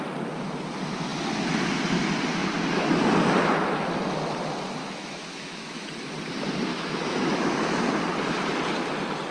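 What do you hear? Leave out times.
Small waves breaking and washing up and back over a shingle beach.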